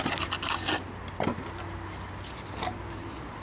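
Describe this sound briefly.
Split oak firewood logs knocking together as they are handled, in several short clusters of sharp knocks.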